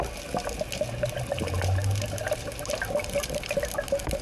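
Underwater sound picked up by a dive camera: irregular sharp clicks and crackles over a faint steady hum, with a low drone for a second or so partway through.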